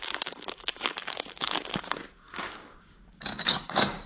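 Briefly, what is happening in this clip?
Plastic shrink-wrap and bags crinkling and tearing as a parts box is unwrapped and handled, along with cardboard packaging being opened.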